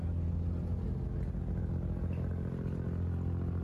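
Abra's inboard diesel engine running steadily under way, a loud, even low drone heard from on board the wooden water taxi.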